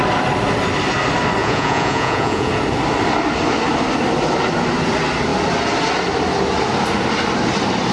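Airbus A330-300's Rolls-Royce Trent 700 jet engines on final approach, landing gear down: loud, steady jet noise with faint steady whining tones.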